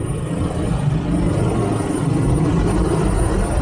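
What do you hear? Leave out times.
Street traffic heard from a moving motorbike: motorbike and car engines running with road rumble, the engine sound swelling as the traffic pulls away.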